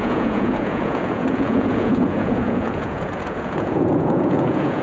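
Heavy rain and thunder of a monsoon storm, heard from inside a tent: rain pouring down on the tent, with thunder rumbling overhead.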